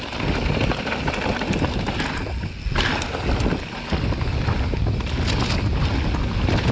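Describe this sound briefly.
Transition Sentinel mountain bike riding fast down a dirt forest trail: tyres rumbling over the ground and the bike rattling and knocking over bumps, with wind rushing on the microphone.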